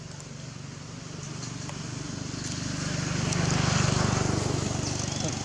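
A motor vehicle's engine running nearby, a steady low hum that grows louder to a peak about two thirds of the way through and then fades a little, as of a vehicle passing by.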